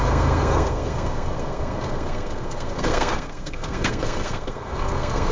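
Semi-truck engine and road noise heard from inside the cab, a steady low rumble. It is broken by a brief rattle about two and a half seconds in and a sharp knock about a second later as the truck rolls over railway tracks.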